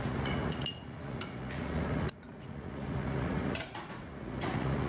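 Kitchenware clinking a few times over a steady low hum.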